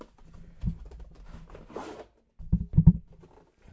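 A white cardboard box being slid off and a hard card case handled on a table: scattered scraping and clicks with dull thumps, the loudest a close pair about three seconds in.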